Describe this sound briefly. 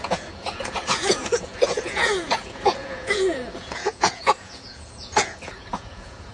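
Several children coughing again and again, one cough after another, with short voiced moans and cries in between. The coughing is play-acted, as by children pretending to be hurt.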